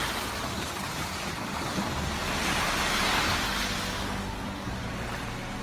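Lake water splashing and churning as a man and a German Shepherd run and wade out through the shallows, with wind on the microphone. The splashing swells and fades a few times.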